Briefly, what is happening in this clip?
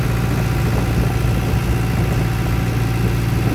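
Farm tractor engine running steadily as the tractor drives along a road, with a constant low drone.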